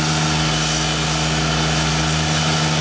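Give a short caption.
Diesel engine of a crane barge running steadily while the crane lowers a reef module, a constant low hum that dips briefly a few times as the load on it changes.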